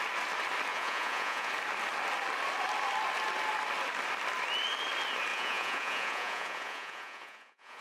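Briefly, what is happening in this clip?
Large audience applauding steadily.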